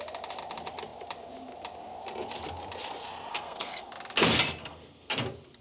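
A door being rattled and opened: a run of small clicks and rattles over a steady whistling tone, then two heavy thumps near the end, about a second apart.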